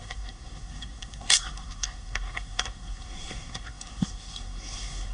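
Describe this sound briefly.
Plastic case of an Aneng ST211 clamp meter being handled and opened with tools.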